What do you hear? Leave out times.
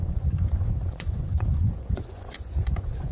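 Kindling being split off a block of wood by hand: irregular sharp taps and cracks of the blade in the wood throughout.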